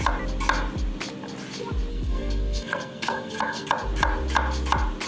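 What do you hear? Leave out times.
Chef's knife slicing peeled potatoes on a wooden cutting board.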